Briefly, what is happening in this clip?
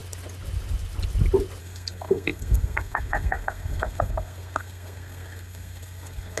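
Close-mic ASMR 'tuk tuk' mouth sounds.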